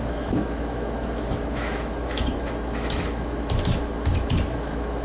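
A few scattered light clicks and taps, one near the start and a cluster in the second half, over a faint steady low hum.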